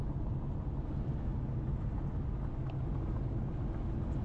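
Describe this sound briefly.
Steady low rumble of a car's tyres and engine, heard inside the cabin while driving over a rough gravel and dirt surface.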